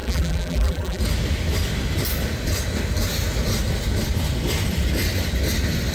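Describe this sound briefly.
Freight cars of a passing CSX manifest train, covered hoppers and tank cars, rolling by with a steady low rumble of steel wheels on rail.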